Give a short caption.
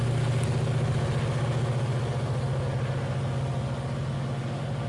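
Loaded coal train running past: a steady low diesel engine hum with the rumble of the hopper wagons, slowly fading as the train draws away.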